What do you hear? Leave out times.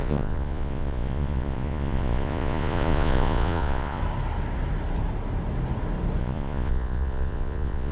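Wind rumbling on the camera microphone of a moving road bike, with street traffic passing and scattered sharp rattles and clicks from the bike going over bumps in the pavement.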